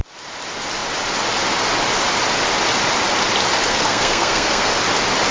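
Steady rain falling, an even hiss that swells in over the first second or so and then holds.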